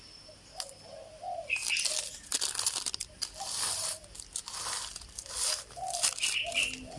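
Clear plastic grow bag packed with dry soil crinkling and rustling in irregular bursts as a hand presses and grips it.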